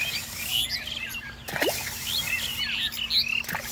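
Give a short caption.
Small birds chirping and twittering repeatedly in the background, with occasional scraping and handling sounds of wet mud being worked by hand and blade.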